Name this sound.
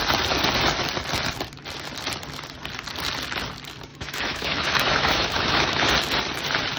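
cellophane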